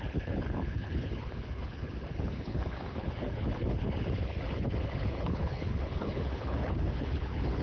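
A streamlined passenger train's stainless-steel cars roll past at low speed, with a steady rumble of wheels on rail and many irregular clicks and clacks as the wheels cross the rail joints. Wind buffets the microphone. Near the end the sound grows louder as the EMD E5 diesel locomotive, with its two 12-567 engines, draws alongside.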